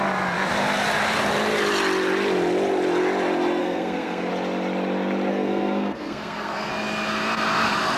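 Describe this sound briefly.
Lancia Delta Group A rally cars' turbocharged two-litre four-cylinder engines at full throttle on a stage. The engine note rises and falls again and again as the cars rev and lift.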